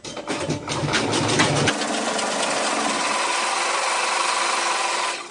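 Domestic sewing machine stitching: a few irregular clicks as it gets going, then an even run for about three seconds that winds down about five seconds in, ending with a single click.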